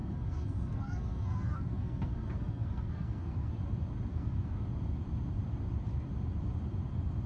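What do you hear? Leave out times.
Jet airliner cabin noise on the landing approach: a loud, steady low rumble of the engines and airflow past the fuselage, heard from a window seat.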